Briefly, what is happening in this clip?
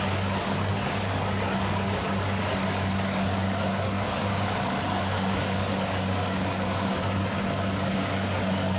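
Rice combine harvester running steadily while cutting, a constant loud machine drone with a low hum.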